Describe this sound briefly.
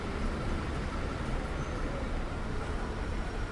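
City road traffic on a wet street: cars, a taxi and buses passing close by, a steady rumble of engines and tyres with no single standout event.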